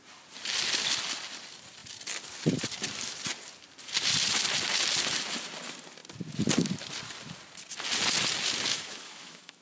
I simply moved around with the pinwheel and recorded it
pinwheel, Paper, wind